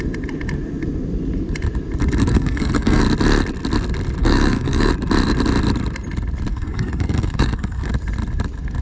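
City street traffic over a steady low rumble, with a vehicle passing louder for a few seconds in the middle, and scattered light clicks.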